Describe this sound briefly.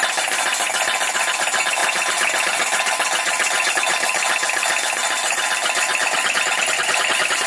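PM Research #3 flame licker vacuum engine running fast just after being kicked over, driving a small model gold battery stamper by a round belt. The two make a rapid, even clatter that holds steady.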